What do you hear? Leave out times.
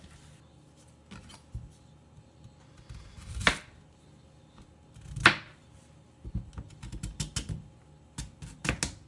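A kitchen knife cutting through a daikon radish onto a plastic cutting board, with the radish and knife being handled and set down: separate sharp knocks.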